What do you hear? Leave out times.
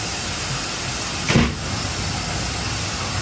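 Heritage steam train running slowly and coming to a stand.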